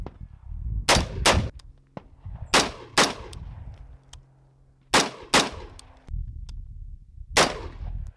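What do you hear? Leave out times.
Spikes Tactical AR-15 midlength rifle in .223 firing semi-automatic.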